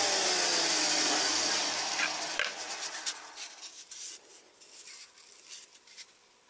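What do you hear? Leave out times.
Jointer running.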